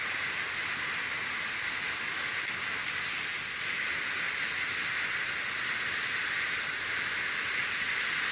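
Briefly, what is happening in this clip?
Steady rush of water pouring out of a concrete gravity dam into its stilling basin.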